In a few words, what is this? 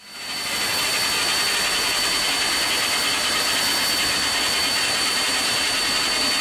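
steam locomotive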